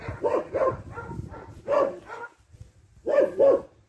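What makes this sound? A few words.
dog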